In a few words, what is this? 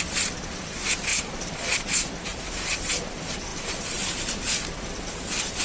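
stuffing fiberfill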